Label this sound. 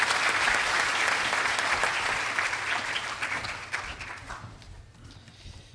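crowd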